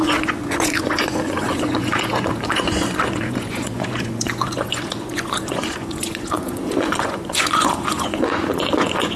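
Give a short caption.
Close-miked eating sounds: chewing cheese-topped spicy instant noodles and biting into a skewered fish stick, with many small crunchy clicks.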